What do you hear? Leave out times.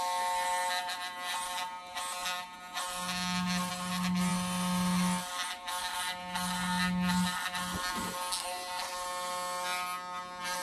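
Wahl electric hair clipper running with a steady buzz as it cuts hair. A lower hum comes and goes several times.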